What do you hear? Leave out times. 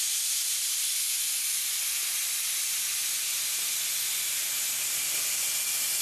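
Steady hiss of mist coolant spraying at a rifle barrel's chamber as a Hardinge HLV CNC lathe bores it, with a low steady hum of the lathe underneath.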